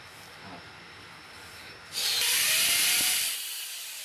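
Corded power drill run against a rendered wall in one burst of about a second and a half, starting about two seconds in.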